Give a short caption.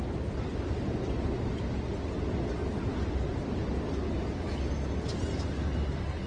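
Steady rumble of city street traffic.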